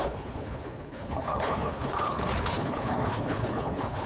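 Bowling ball rolling down the lane after release, a steady rumble that swells about a second in, with a few light knocks.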